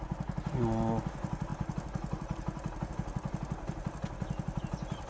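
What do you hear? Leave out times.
Small single-cylinder commuter motorcycle engine running at low road speed, a steady, rapid beat of exhaust pulses.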